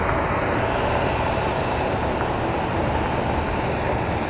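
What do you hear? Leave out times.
Steady road-traffic noise, an unbroken low rumble with a faint hum over it.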